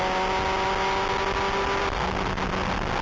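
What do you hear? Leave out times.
Kawasaki Ninja motorcycle riding at speed, its engine and exhaust through a Norton muffler heard from onboard. The pitch climbs steadily as it pulls.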